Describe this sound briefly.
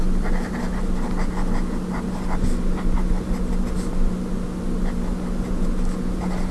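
Sailor Pro Gear Slim fountain pen's medium nib writing on planner paper: faint scratching as it moves, with small ticks as the nib lifts and touches down between strokes. A steady low hum runs underneath.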